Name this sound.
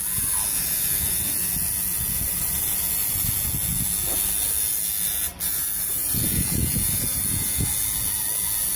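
tattoo machine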